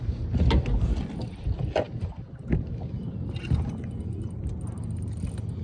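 A few sharp knocks on a boat, the loudest about two seconds in, over a steady low rumble.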